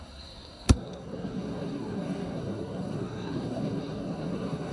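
Soto Windmaster gas canister stove being lit: one sharp click of its piezo igniter a little over half a second in, then the burner catches and runs with a steady rushing sound under a pot of water.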